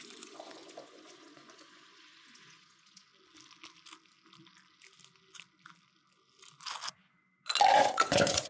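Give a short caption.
Drink-making handling sounds.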